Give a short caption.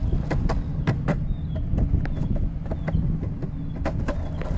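Longboard wheels rolling on a concrete sidewalk: a steady low rumble, with sharp clicks as the wheels cross the joints between the slabs.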